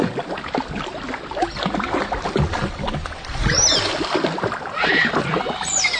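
Water splashing and churning as an otter on a tether thrashes and lunges after a fish in shallow river water. Several short high chirps come in from about three and a half seconds in.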